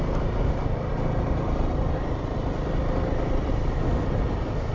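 Royal Enfield Himalayan 450's single-cylinder engine running steadily while riding, mixed with loud wind rushing over the camera microphone.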